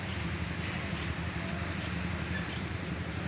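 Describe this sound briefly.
Steady outdoor background noise: a heavy low rumble with an even hiss over it, with a few faint, short high chirps now and then.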